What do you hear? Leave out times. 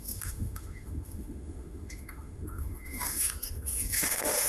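Small rustles and clicks of hands handling a caught fish and knotting the cord of a mesh bag.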